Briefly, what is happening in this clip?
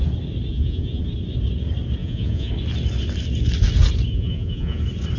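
Open-air field ambience.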